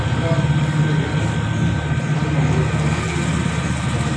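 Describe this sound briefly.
Indistinct murmur of several men's voices in a small room, with no clear words, over a steady low hum.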